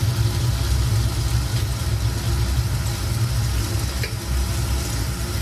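Steady low rumble and hiss from a gas stove burner running under a wok of tofu simmering in sauce, with a few faint light taps as seasoning is added.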